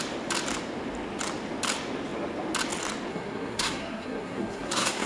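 Camera shutters clicking in quick, irregular bursts, several clicks in a row at a time, over a steady low room hum.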